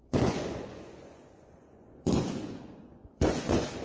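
Aerial fireworks bursting overhead: four sharp bangs, each trailing off in a fading echo, the last two coming close together near the end.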